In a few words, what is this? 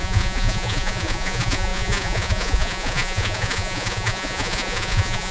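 thunderstorm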